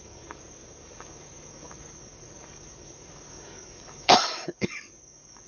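Insects chirring in a steady high drone, with a person coughing about halfway through: a sharp loud burst and a shorter second one half a second later.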